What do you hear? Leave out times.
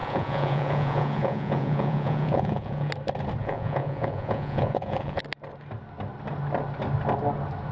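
Roll-bob alpine coaster sled being carried slowly along its steel rail into the lift section, with a steady mechanical hum of the lift drive.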